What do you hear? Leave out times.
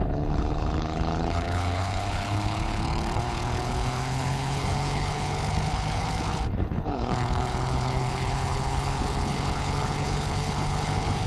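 Alfa Romeo Giulia Quadrifoglio's 2.9-litre twin-turbo V6 heard at the tailpipe through a catless downpipe and Capristo cat-back exhaust, accelerating with its pitch climbing.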